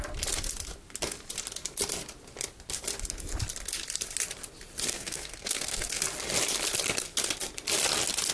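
Thin clear plastic bag crinkling and crackling as fingers pick it open and crumple it, in quick irregular crackles, loudest near the end.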